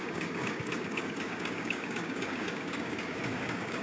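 Automatic agarbatti (incense-stick) making machines running: a steady mechanical drone with a regular light ticking.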